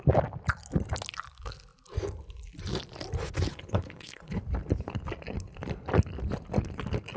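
Close-miked biting and chewing of a sauced rice-cake-and-sausage skewer (sotteok-sotteok), dense crunches and wet squishes, easing off briefly about one and a half seconds in before the chewing picks up again.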